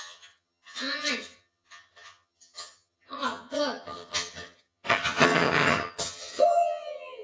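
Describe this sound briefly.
Small plastic clicks of Beyblade parts being handled and fitted together, between short wordless vocal sounds from a child.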